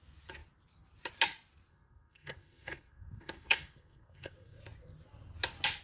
Sound effects > Objects / House appliances
TOOLGrdn-Samsung Galaxy Smartphone, CU Pruners, Cut, No Branch, Crab Claws Nicholas Judy TDC
Pruners cut, no branch. Also useful for crab claws or pinchers.
claws, crab, cut, foley, Phone-recording, pinchers, pruners